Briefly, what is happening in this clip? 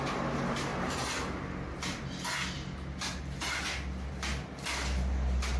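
Wet cement mortar being scooped from a tub with a mason's steel trowel and flung onto a bare brick wall as a chapisco spatter coat.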